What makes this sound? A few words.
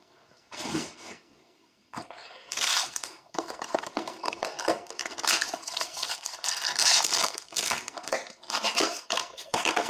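card packs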